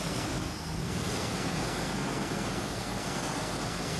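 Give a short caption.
Pneumatic jackhammer breaking concrete on a building construction site, a loud, continuous rapid hammering.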